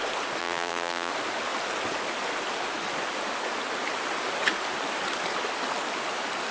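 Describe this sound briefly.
Steady rush of a small, rocky freestone stream flowing over stones.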